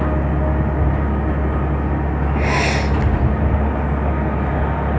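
Steady low background hum in a pause, with one short sharp breath through the nose about three seconds in.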